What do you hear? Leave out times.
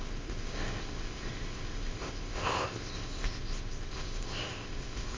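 Trail runners' footsteps on a steep dirt path through brush, irregular and scattered, under a constant low rumble of wind and movement on a camera carried by a running person.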